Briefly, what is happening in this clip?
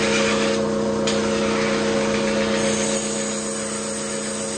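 Kitchen knife being sharpened on a motor-driven rotating whetstone: a steady motor hum under a grinding hiss from the blade on the stone.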